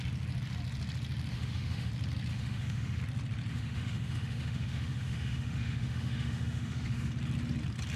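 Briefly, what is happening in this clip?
Engine of a lifted mud-bog pickup running steadily.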